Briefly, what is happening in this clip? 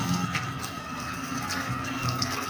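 Water running from a hose and splashing onto a motorcycle and the wet paving, a steady rush.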